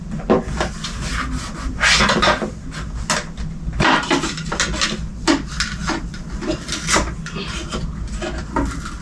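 Plastic parts of a Keurig K-Iced Essentials coffee maker being handled while packing tape is pulled off them: an uneven run of clicks and knocks, the sharpest about three and a half seconds in, with a few short rasps of tape.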